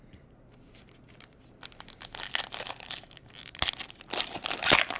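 A foil Panini Mosaic trading-card pack being torn open and crinkled by hand. It starts about one and a half seconds in and gets louder toward the end.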